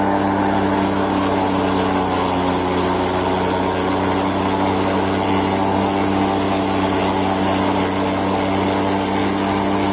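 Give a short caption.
Massey Ferguson tractor's diesel engine running steadily under load, driving a forage chopper that shreds napier grass and blows it out of the spout. The engine pitch shifts slightly now and then over a constant chopping and blowing noise.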